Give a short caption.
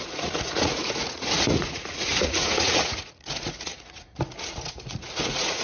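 Tissue paper rustling and crinkling in uneven bursts as it is handled and pulled back from boots in a shoebox.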